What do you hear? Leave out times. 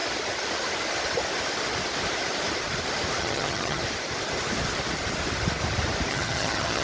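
Waterfall: a steady rush of water plunging down a tall cliff face and splashing over rock cascades.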